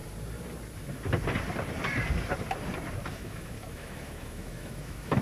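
Off-road 4x4 driving through muddy ruts and puddles, heard from inside the cab: a steady low engine and tyre rumble with mud and water splashing against the body and several jolting knocks from the ruts, the loudest near the end.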